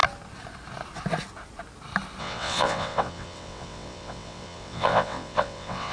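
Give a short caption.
Sharp clicks and knocks of small tools and parts being handled on a hard workbench.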